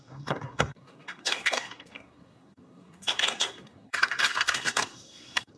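Glass condiment bottles and a stainless-steel funnel being handled, clinking and clattering in five or six short bursts of knocks and clinks, with a faint hum between them.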